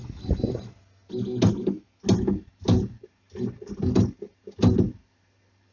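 3D printer stepper motors making a series of short moves, each a brief buzz ending in a click or knock, about six in all, with a faint steady hum between them.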